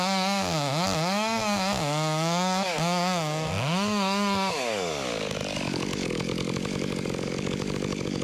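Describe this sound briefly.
Two-stroke Stihl chainsaw cutting a notch into an oak trunk.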